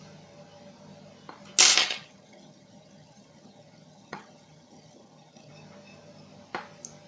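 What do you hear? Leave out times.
Small clicks and taps of metal and plastic parts being handled as a laser module is taken apart by hand.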